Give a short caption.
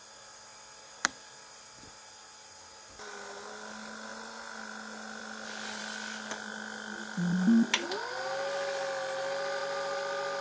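Aiwa HV-M10SH VHS player's tape mechanism working. A click.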